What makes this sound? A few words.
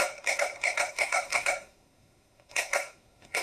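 power tool switch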